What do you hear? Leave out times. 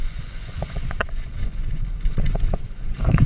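Mountain bike descending a rough dirt and leaf-covered trail: tyres rolling over the ground under a steady low rumble, with frequent clicks and knocks as the bike rattles over bumps.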